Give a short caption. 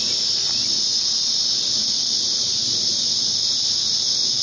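A dense chorus of insects singing, a continuous high shrill that slowly grows louder.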